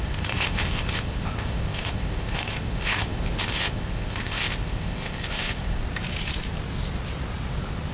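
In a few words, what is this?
knife cutting onion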